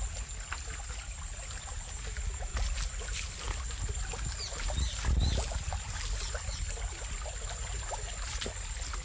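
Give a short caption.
Shallow rocky stream trickling over stones.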